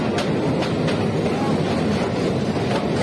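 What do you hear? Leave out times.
Narrow-gauge toy train carriage running through a long tunnel: a loud, steady rumble of wheels on rail.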